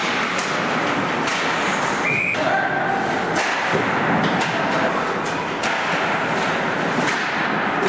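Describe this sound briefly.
Ice hockey play on the rink: a steady scrape of skates on the ice, broken by many sharp clacks and thumps of sticks and puck.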